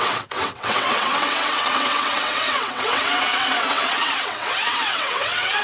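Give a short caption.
Drill press boring into a round metal bar held in a vise: a steady motor whir with a wavering whine from the bit cutting metal. It breaks off abruptly several times.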